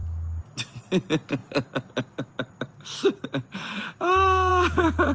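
A man laughing: a quick run of short breathy laugh pulses, about five a second, then a single drawn-out, high-pitched laugh note about three and a half seconds in. A steady electrical hum stops briefly during the laugh pulses and comes back with the long note.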